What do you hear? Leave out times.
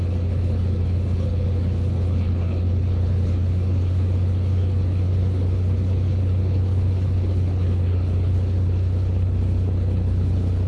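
Single-engine light aircraft's engine and two-blade propeller heard from inside the cockpit: a loud, steady low drone that holds even throughout.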